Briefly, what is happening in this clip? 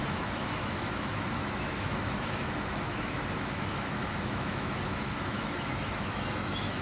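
Steady outdoor background rumble and hiss, with a songbird's short phrase of high, quick notes heard a few times.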